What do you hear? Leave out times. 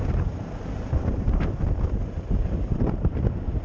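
Rescue helicopter hovering overhead during a hoist rescue, its rotor downwash buffeting the microphone with heavy, gusting wind noise and a faint steady high whine above it.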